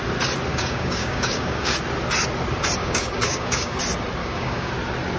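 Aerosol can of black truck bed liner coating spraying in short repeated bursts of hiss, a few a second, stopping for a moment about three and a half seconds in. It is being sprayed as undercoating onto a car's floor pans.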